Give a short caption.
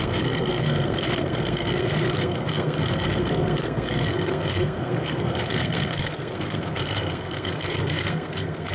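Road and tyre noise of a moving car, heard from inside the cabin through a dashcam microphone, with a low rumble under a hiss.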